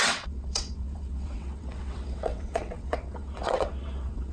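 Handling noise: a few short rustles and clicks, the loudest near the end, over a low steady hum.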